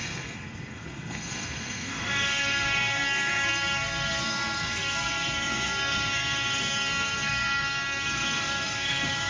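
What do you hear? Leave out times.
Loaded freight flatcars rolling past with a steady rumble.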